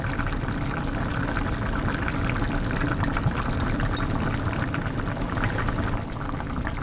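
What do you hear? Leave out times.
Tomato and red-wine beef stew simmering and bubbling in an enamelled cast-iron pot on a gas burner, a steady wet bubbling.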